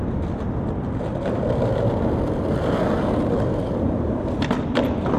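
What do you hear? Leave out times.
Skateboard.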